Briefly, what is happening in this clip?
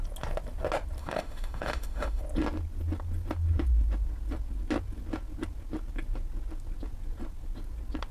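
Dry white chalk being bitten and chewed: repeated sharp, irregular crunches of the chalk snapping and crumbling between the teeth, over a faint low hum.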